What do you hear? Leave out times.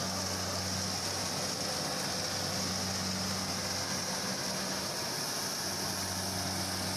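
Kubota DC-70 rice combine harvester running under load as it cuts and threshes rice.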